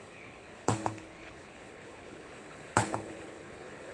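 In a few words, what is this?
sledgehammer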